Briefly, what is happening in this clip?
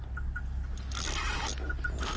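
Spinning reel being cranked to wind in line: a mechanical grinding from its gears with small repeated clicks and a few short scraping bursts, over a steady low rumble.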